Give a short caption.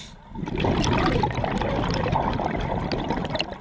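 A scuba diver breathing through an open-circuit regulator underwater: short hissing inhalations alternate with long, loud bubbling exhalations, about five breaths.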